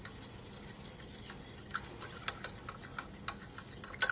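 Stirring rod clinking lightly against the inside of a glass beaker while a solution is stirred to dissolve it, a few scattered light clicks starting about two seconds in, the sharpest one just past four seconds.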